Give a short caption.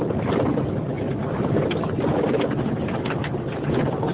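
Engine and road noise of a moving vehicle heard from inside the cabin, a steady low rumble with louder surges a few times.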